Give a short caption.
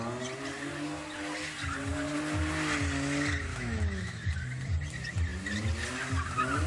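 BMW E34 5 Series doing a burnout.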